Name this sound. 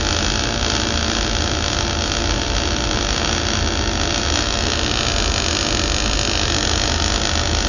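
welding arc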